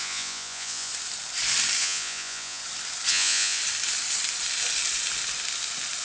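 Skirt steaks sizzling in a hot ridged cast-iron grill pan. The sizzle flares up twice, about one and a half seconds in and again near the middle, as the steaks are turned over with tongs onto their unseared side. A short click comes near the end.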